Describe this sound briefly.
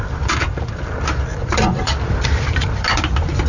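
Scattered light clicks and knocks, irregular, from a band-type oil filter wrench being fitted around a spin-on oil filter and given a final tightening twist, over a faint low hum.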